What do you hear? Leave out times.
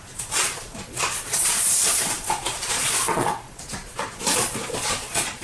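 Hockey trading cards handled and sorted by hand, giving irregular rustling, sliding and tapping of cards.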